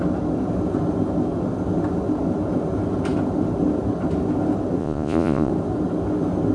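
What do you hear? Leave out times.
Hoover VHV680C vented tumble dryer running a Cupboard Dry cycle on mixed fabrics: a steady hum of the turning drum and fan, with scattered sharp clicks from the tumbling load.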